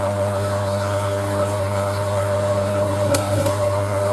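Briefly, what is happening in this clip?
Steady low electrical mains hum with a faint, constant higher whine over it.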